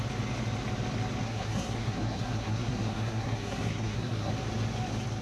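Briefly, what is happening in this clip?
Punni multi-crop thresher running, driven by its tractor.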